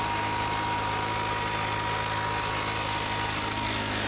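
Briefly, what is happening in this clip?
Cordless blower whining, its motor speed dropping and picking up again several times as the trigger is eased and squeezed, over the steady running of a Bizon combine harvester's SW 400 diesel engine.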